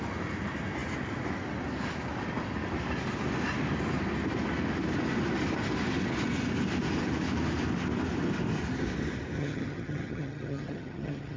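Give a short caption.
Freight train cars rolling past close by: a steady rumble of steel wheels on rail with clickety-clack over the rail joints.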